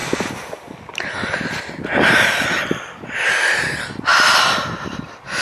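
The walker's breathing close to the microphone: a run of audible breaths in and out, about one every second, with the loudest near the end.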